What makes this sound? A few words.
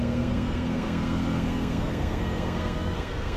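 motorcycle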